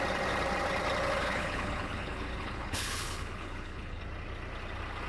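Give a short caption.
Heavy truck diesel engine idling steadily, with a low rumble.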